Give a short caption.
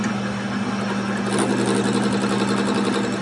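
Metal lathe running with a pinion gear spinning in its chuck: a steady hum from the motor and gearing, with the scraping noise of the cutting tool on the metal rising and falling.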